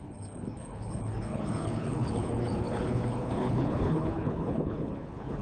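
Vintage FVV CSM-1 articulated tram running slowly past at close range: its wheels rumble on the rails over a steady low hum, getting louder as it draws level. There is a sharp knock about four and a half seconds in.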